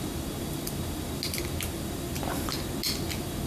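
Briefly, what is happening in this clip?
Screws being tightened by hand with a screwdriver into a 3D-printed plastic part: scattered light clicks and taps.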